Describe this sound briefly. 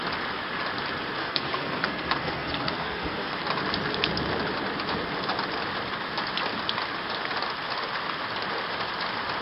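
Steady rain falling during a thunderstorm, a constant hiss with many scattered drop ticks.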